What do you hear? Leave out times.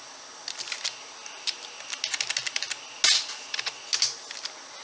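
Typing on an RGB-backlit computer keyboard: irregular runs of sharp key clicks with short pauses between them, some strokes much louder than the rest.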